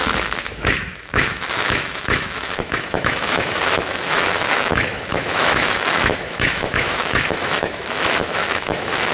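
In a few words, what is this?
fireworks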